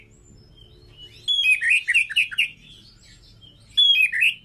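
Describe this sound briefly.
Oriental magpie-robin singing.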